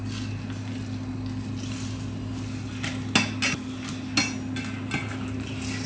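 Soaked tofu-skin sticks being squeezed out by hand and dropped into a stainless steel bowl: soft wet squishing, with a few light taps and clicks on the metal about two and a half to five seconds in. A steady low hum runs underneath.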